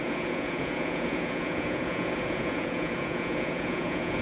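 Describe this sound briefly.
Toyota pickup truck driving at speed on a country road: a steady rushing noise of wind and tyres on asphalt, with the engine's low pitched note drifting a little up and down.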